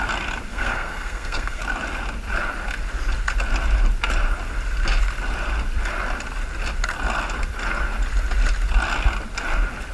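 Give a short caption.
Eight-oared rowing shell under way at race pace.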